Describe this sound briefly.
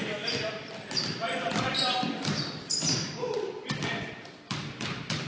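Basketball bouncing on a hardwood gym floor in a pickup game: irregular dribbles and thuds, with players' voices calling out over them.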